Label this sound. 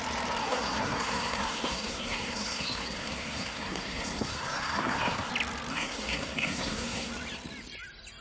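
bicycle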